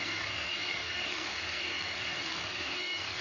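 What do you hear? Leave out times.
Proctor-Silex electric hand mixer running steadily at speed, its beaters churning thick brownie batter in a glass bowl, with a steady high whine from the motor.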